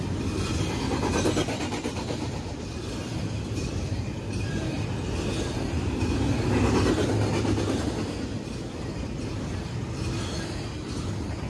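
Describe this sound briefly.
Intermodal freight train passing at track speed.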